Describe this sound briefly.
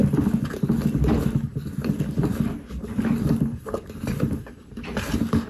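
Small electric motor humming as it turns the drum of a handmade toy washing machine, with the small towel inside tumbling and flopping against the plastic drum in soft, irregular knocks.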